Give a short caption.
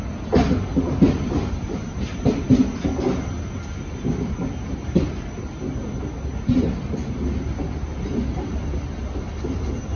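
Snälltåget passenger coaches rolling slowly past.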